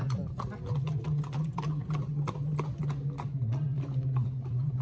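Hooves of horses being ridden at a walk on a dirt road, an uneven clip-clop of several strikes a second, over a steady low hum.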